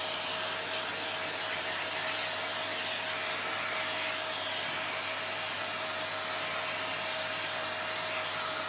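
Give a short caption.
Vax Air Steerable Max Pet upright vacuum running steadily through its hose, sucking dust off a stick vacuum's filter and shroud, with a steady whine over the rush of air.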